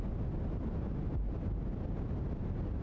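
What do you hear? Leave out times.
Loud, steady deep white noise: a dense, even rumbling hiss with most of its weight in the bass and little in the highs.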